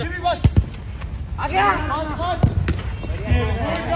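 A football being kicked on an artificial-turf pitch: two sharp thuds close together about two-thirds of a second in, the loudest a little after two and a half seconds, and a softer one near the end, amid men's shouting voices.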